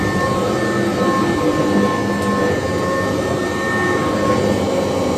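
Kirby Classic III upright vacuum cleaner running steadily as it is pushed over a rug, its motor giving a steady whine with a couple of high tones over a broad rush of air.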